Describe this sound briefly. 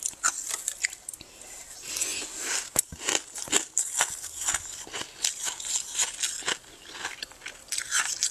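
Freezer frost being bitten and chewed up close: a dense, uneven run of crisp crunches.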